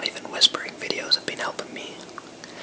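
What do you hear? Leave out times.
A person whispering in two stretches.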